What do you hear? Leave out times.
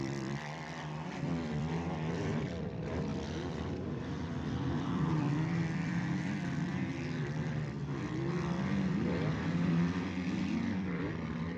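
Several motocross bikes racing on a dirt track, their engines overlapping and rising and falling in pitch as the riders work the throttle through the course.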